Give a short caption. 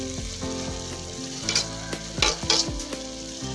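Metal spatula scraping and clinking against an aluminium wok in repeated strokes while bean sprouts and spring onion are stir-fried, with the food sizzling.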